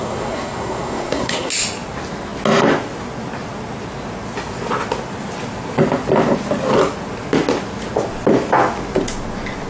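Scissors snipping and a gift box being handled and set down while the packaging is opened: scattered clicks and knocks, the loudest about two and a half seconds in, then a cluster of them in the second half.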